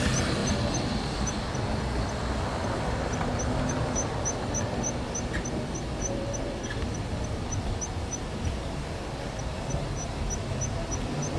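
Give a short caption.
Model railway tank locomotive running on its track, heard from a wagon it is pulling.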